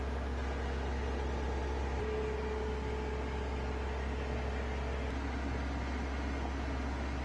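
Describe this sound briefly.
Self-loading concrete mixer's diesel engine running steadily, heard from inside the cab, while the machine draws water into its tank.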